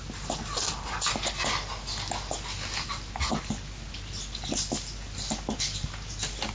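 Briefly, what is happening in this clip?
Wombat joey suckling milk from a bottle teat: faint, irregular wet clicks and smacks of its mouth.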